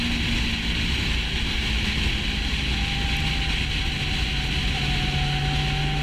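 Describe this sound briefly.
Sport motorcycle cruising at steady highway speed: a constant rush of wind and road noise on a fairing-mounted camera, with the engine note underneath drifting slowly up and down.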